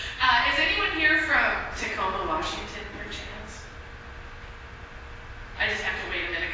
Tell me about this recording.
Inside a restored 1890s saloon, a group of about 25 people listen to the introduction to "Bill Speidel's Underground Tour." Patti A. is the tour guide. Stereo mic (Audio-Technica, AT-822), recorded via Sony MD (MZ-NF810).